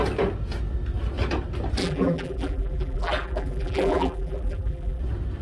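Rummaging through a paper bag and things on a dresser: a scatter of light knocks, clunks and rustles, the loudest about four seconds in.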